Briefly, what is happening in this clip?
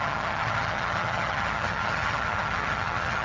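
2019 Polaris Slingshot SL's 2.4-litre four-cylinder engine idling steadily just after being started.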